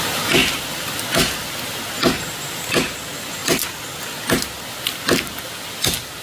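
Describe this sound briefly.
Hand work on wood.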